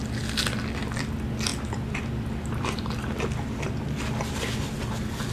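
A person biting into and chewing a lettuce-wrapped (protein style) burger: crisp lettuce crunching and many short chewing clicks, with a low steady hum underneath.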